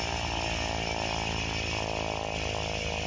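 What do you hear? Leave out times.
Cessna Caravan single-engine turboprop taxiing uphill under power: a steady propeller and engine drone that wavers in pitch.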